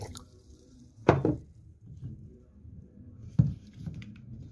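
Hot tea being poured into a glass carafe of sliced ginger, the stream stopping under half a second in. It is followed by a sharp knock about a second later, the loudest sound, and a lighter knock near the end, from the vessels being handled and set down.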